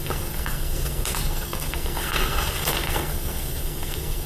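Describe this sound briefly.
Sketchbook pages with pasted-in prints being handled and turned by hand: scattered paper clicks and crinkles.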